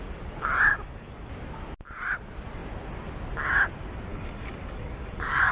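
Eurasian jay giving harsh, rasping screech calls, four of them spaced about one and a half to two seconds apart.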